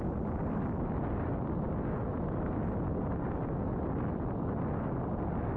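Wind noise buffeting a chest-mounted GoPro's microphone as a road bike rides along: a steady, low rush with no let-up.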